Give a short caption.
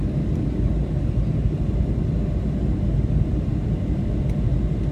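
Steady low rumble inside the cabin of a Boeing 757-200 taxiing after landing: the engines at taxi idle and the wheels rolling along the taxiway.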